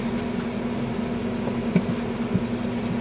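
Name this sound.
rolling pin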